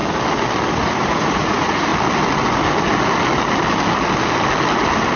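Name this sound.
rain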